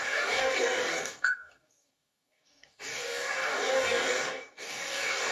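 Toy robot's small electric gear motors whirring as it walks, in runs of about a second and a half with short breaks between them. A click a little before one and a half seconds in, then about a second of near silence before the whirring starts again.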